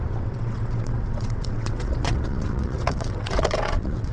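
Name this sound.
fish flopping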